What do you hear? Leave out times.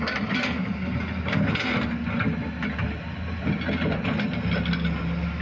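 Hitachi hydraulic excavator's diesel engine working under load, its note rising and falling, with scattered knocks and clatters as the bucket digs soil and rock.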